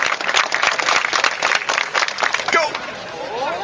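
A quick, dense run of sharp claps from spectators clapping along with a vaulter's run-up, lasting about two and a half seconds, then faint voices in the background.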